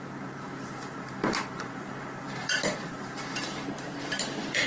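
A glass salad bowl clinking several times as chopped vegetable salad is tossed by hand in it: sharp separate clinks, the loudest near the end.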